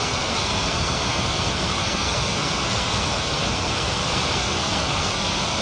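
Steady rush of river rapids: whitewater pouring around a large boulder, with no breaks or impacts.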